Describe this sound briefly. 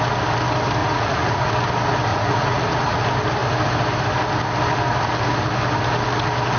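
1949 Maytag AMP automatic washer running steadily through its flush rinse: a constant motor hum, with the drain pump sending sudsy rinse water gushing out of the drain hose into a laundry sink.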